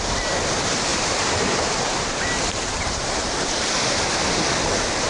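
Storm surf: heavy sea waves breaking and washing, with wind noise on the microphone. The sound cuts out for an instant near the end.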